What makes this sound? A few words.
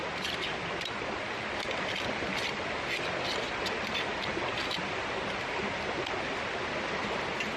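camp stove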